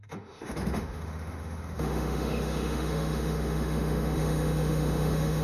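Gas engine of a Norwood LumberPro HD36 band sawmill running, rising within the first second and stepping up to a louder, steady full-speed run about two seconds in.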